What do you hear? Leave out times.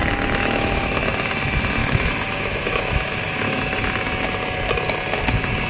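Philips electric hand mixer running, its beaters whisking a batter in a plastic bowl with a steady motor whine.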